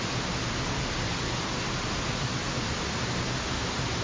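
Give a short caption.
Loud, steady rushing of a cave waterfall and stream pouring over the rock.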